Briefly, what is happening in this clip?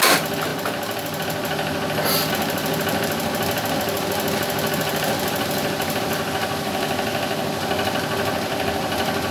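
Split-type air conditioner indoor unit running with a steady hum.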